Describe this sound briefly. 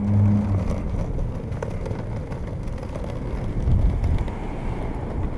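Urban street noise with passing car traffic: a steady low rumble.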